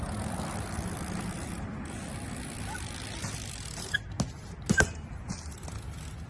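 BMX bike hitting a steel rail: a few sharp metallic clanks with a brief ring a little after four seconds in, the loudest about five seconds in, as the bike's pegs or wheels strike the rail. A steady hiss comes before them.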